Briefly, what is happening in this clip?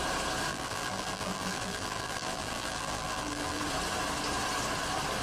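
A steady faint hiss with soft, long-held low cello notes.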